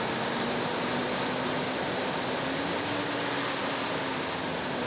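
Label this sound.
car engine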